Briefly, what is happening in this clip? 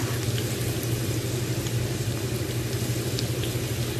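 Sliced onion deep-frying in a pan of hot oil.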